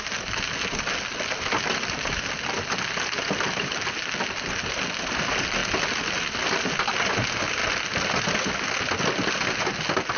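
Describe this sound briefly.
Large hail pounding down: a dense, continuous clatter of hailstones striking the road and vehicles, with many sharp individual impacts standing out from the roar.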